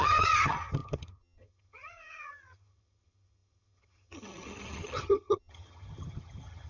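A cat meowing: one loud, drawn-out meow just after the start, then a shorter, softer meow about one and a half seconds in. Later comes a stretch of rustling noise with a couple of sharp clicks.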